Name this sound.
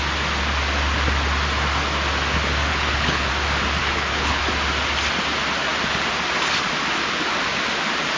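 stream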